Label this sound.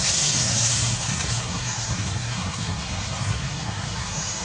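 background rumble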